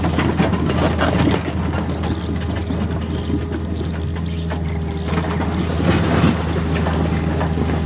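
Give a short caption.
Komatsu PC45 mini excavator working: its diesel engine runs steadily under hydraulic load while the bucket scrapes and knocks against broken rock and dirt. A few sharp clanks stand out.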